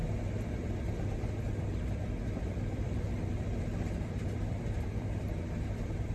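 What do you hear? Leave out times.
US military truck engine running at a steady speed on the road: a loud, constant drone throughout.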